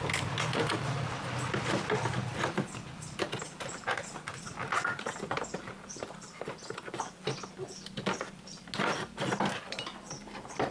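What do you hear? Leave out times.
Clicking, knocking and rattling of a CRT television's circuit board and its wiring being handled and lifted out of the plastic cabinet. It comes as scattered sharp knocks.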